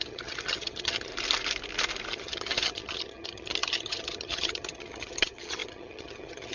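A thin plastic snack packet crinkling as dried fruit is shaken out of it into a paper cup: a quick, irregular run of crackles and small ticks, over the steady low hum of a car cabin.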